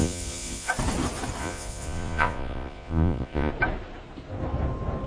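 Clock ticking and tocking, three slow strokes about a second and a half apart. Under them is a stormy hiss with low rumbling; the hiss drops away about halfway through.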